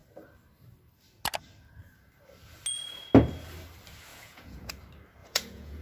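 Handling noise on a workbench: scattered plastic clicks and knocks as alligator-clip test leads are taken off an electric blanket's hand controller and the controller is set down and picked up, with one louder knock about halfway through. A brief faint high tone sounds just before that knock.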